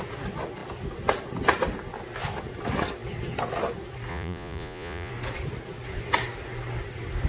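Handling noise: scattered clicks, knocks and rustles of the plastic packaging and polymer grip module being handled, over a steady low hum.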